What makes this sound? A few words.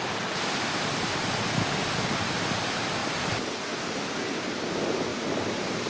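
fountain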